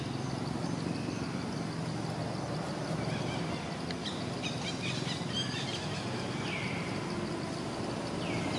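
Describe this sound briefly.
Outdoor ambience.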